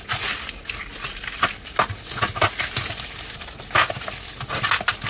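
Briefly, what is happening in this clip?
Frozen paste cubes being popped out of a flexible silicone ice-cube tray by gloved hands: the crinkling of plastic gloves and baking paper, broken by irregular sharp clicks and taps as cubes snap free and drop onto the paper.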